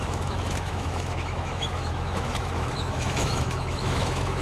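Off-road vehicle engine running at a steady pitch while driving over a rough, stony dirt track, with scattered rattles and knocks from the vehicle jolting over the stones.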